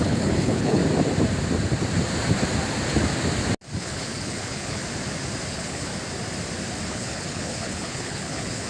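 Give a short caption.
Waterfall rushing.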